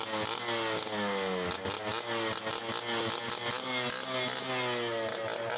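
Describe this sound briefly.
Yamaha RX135's single-cylinder two-stroke engine revved hard again and again, its pitch sliding down after each blip of the throttle, with quick sharp pops from the exhaust.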